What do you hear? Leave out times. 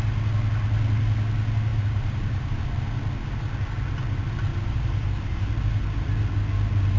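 Steady low hum and rumble under a faint hiss, with no distinct sounds in it.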